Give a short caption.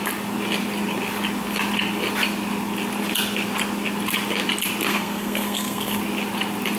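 Close-miked chewing, with many short wet clicks and smacks of the mouth as a man eats broccoli and fried rice, and a plastic fork now and then scraping and tapping in a foam takeout box.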